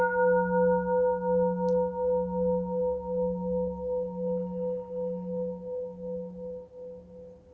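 A singing bowl struck once, ringing with a low hum and higher overtones that pulse about twice a second as they slowly fade; a meditation bell marking the return to sitting.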